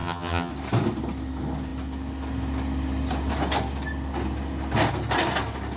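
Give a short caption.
Komatsu hydraulic excavator's diesel engine running steadily under load, with frequent clanks, knocks and scrapes as the steel bucket digs rock and mud in the water.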